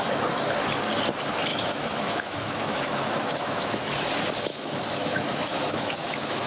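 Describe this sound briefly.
Steady rush of water from a partly frozen waterfall, with a few faint ticks over it.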